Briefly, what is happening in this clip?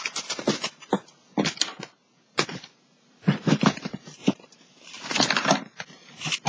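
Handling noise while a device is plugged in to charge: scattered clicks, knocks and rustling.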